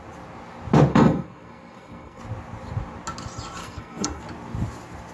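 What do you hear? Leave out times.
Metal hand tools clicking and knocking against a small lamp part held in a bench vise.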